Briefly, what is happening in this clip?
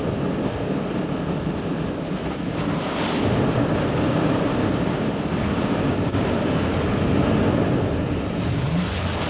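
Off-road vehicle driving slowly along a dirt trail: a steady engine and drivetrain rumble with tyre noise.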